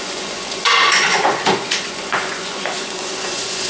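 Kitchenware clattering over a steady low hiss: a loud ringing knock about a second in, then a few lighter clicks, as the plate and utensils are handled around the electric pressure cooker's inner pot.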